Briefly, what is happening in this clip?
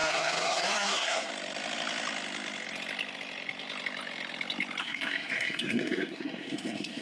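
Stihl MS362 two-stroke chainsaw on an Alaskan mill running at full throttle through a cherry log in a rip cut.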